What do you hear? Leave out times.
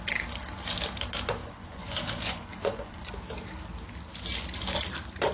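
Two cats eating dry kibble, crunching with irregular clicks and clinks of food and teeth against a ceramic bowl and a stainless steel bowl.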